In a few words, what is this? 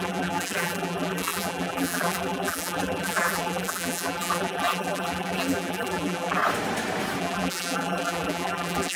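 knife chopping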